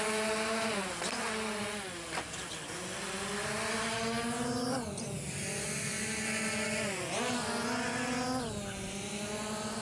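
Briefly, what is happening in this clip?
Small quadcopter camera drone's propellers buzzing as it spins up and takes off, the pitch rising and falling again and again as the throttle changes.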